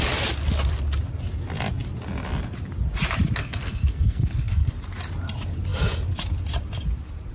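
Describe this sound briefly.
Hands working with tools, rags and small metal parts: scattered clinks, taps and rustling.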